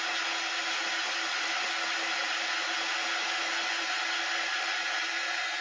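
Handheld craft heat tool blowing hot air to dry ink on a canvas tote: a steady fan noise with a constant hum, switched off at the very end.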